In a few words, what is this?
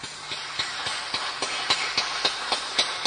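applause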